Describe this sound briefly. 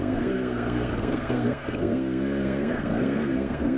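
Husqvarna enduro dirt bike's engine revving up and down.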